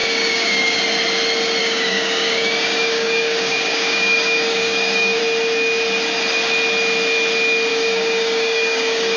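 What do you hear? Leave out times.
Long-reach 'giraffe' drywall sander and its dust-extraction vacuum running continuously while sanding plaster walls, a loud steady motor whine.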